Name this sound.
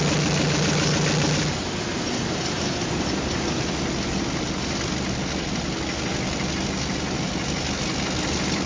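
train horn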